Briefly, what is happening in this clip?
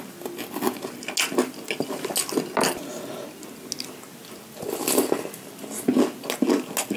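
Close-miked chewing and biting of fried chicken lollipop: repeated crisp crunches and wet mouth clicks with short pauses between them.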